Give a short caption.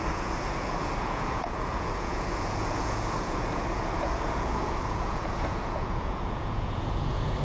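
A car driving through city traffic on a wet street: steady engine and tyre noise.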